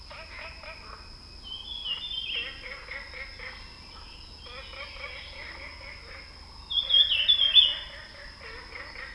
華龍巷, 五城村, Yuchi Township - Frogs chirping and Birds singing
Frogs chirping, Birds singing, in the woods